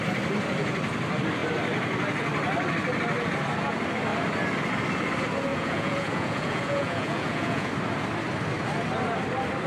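Steady street noise on a wet road: passing traffic with indistinct voices of people around.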